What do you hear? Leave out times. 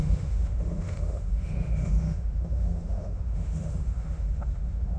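Domestic cat purring steadily while being scratched on the neck and back.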